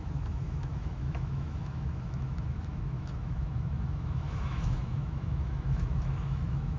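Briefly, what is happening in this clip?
Steady low rumble of a moving vehicle.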